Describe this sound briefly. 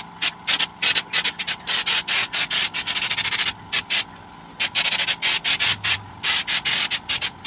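Compressed-air spray gun spraying a textured coat of Plexibond mixed with cement onto a speaker box, hissing in many short bursts with brief gaps as the trigger is pulled and released.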